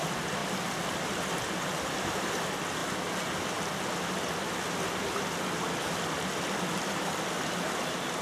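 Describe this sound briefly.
Shallow mountain river rushing over boulders, a steady noise of fast water.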